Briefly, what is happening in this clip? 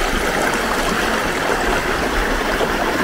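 Small rocky creek running over stones: a steady rushing and trickling of water, with a low rumble now and then.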